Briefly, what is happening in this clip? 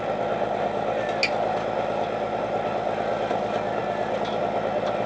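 Fishing boat's engine running steadily at a low, even speed.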